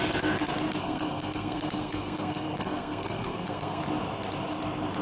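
Pages of a small paper flip book flicking off the thumb one after another, a faint run of light ticks at about five a second.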